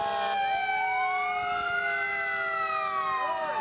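Several fire engine sirens wailing at once, their pitches rising and falling across each other. A stuttering horn blast sounds over them at the start and cuts off about half a second in.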